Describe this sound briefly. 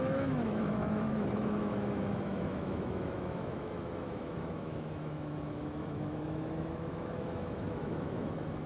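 Kawasaki ZZR1100's inline-four engine pulling away and accelerating hard through the gears, each rising run of revs broken by a drop at the shift.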